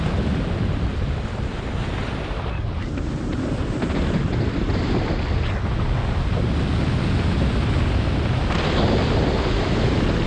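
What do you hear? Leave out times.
Wind rushing over the action camera's microphone, with the snowboard scraping and hissing over the snow.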